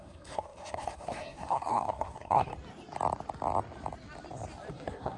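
People talking, with a vocal "uh-huh" at the very end, over short regular ticks of footsteps on a packed-snow path.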